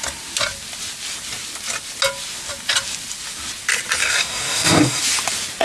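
Scattered light clicks and taps of a metal spoon against a cast iron Dutch oven as ricotta filling is spread, the sharpest about two seconds in and near the end, with a short rustle just before the last one.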